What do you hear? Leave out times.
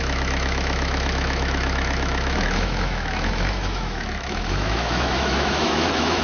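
Kubota KL380 tractor's naturally aspirated four-cylinder diesel engine idling steadily.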